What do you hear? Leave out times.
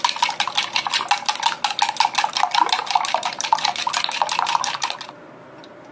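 Egg and cream being beaten by hand in a glass measuring jug.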